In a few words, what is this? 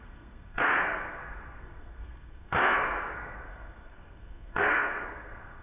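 impact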